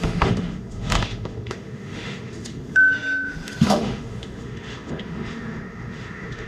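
A person chewing a mouthful of Rice Krispies soaked in ranch dressing, with scattered small crunches and clicks. About two and a half seconds in, a steady high beep sounds for about a second.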